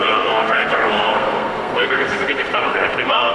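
A man's voice talking over a stadium public-address system, echoing, with a steady crowd murmur underneath.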